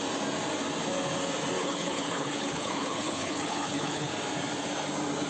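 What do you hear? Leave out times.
Gas blowtorch burning with a steady, even rushing hiss as its flame singes plucked poultry.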